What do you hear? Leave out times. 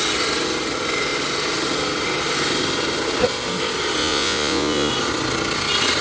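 Electric buffing motor running steadily.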